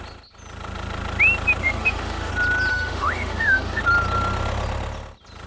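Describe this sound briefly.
Tractor engine running at a steady low chug.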